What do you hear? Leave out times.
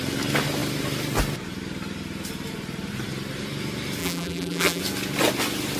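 A small engine running steadily at an even speed.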